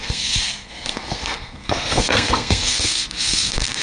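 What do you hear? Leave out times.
A paper picture book handled close to the microphone as it is put down: irregular rustling of its pages and cover with scattered clicks and knocks.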